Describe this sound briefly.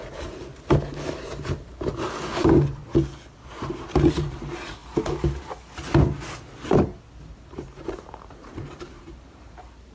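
Unboxing handling noise: a cardboard shoebox and tissue paper rustling and scraping, with scattered sharp taps and knocks as the box and leather loafers are set down on a wooden desk.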